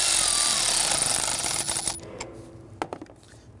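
A ratchet with a 10 mm socket tightening the nut on the car battery's negative terminal clamp: a loud, dense rattle for about two seconds that fades out, then a couple of sharp clicks about three seconds in.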